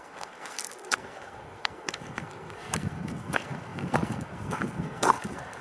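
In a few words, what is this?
footsteps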